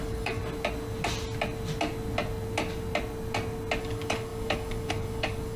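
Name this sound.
clock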